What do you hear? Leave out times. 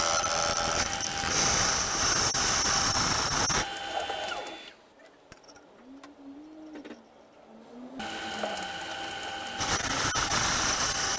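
Metal lathe turning an aluminium pulley while a boring tool cuts inside its bore, opening out the pressed-in bush. A high hissing cutting noise rides over the lathe's steady whine.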